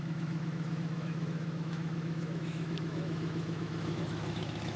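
Car engine idling, a steady low drone with a fine, even pulse.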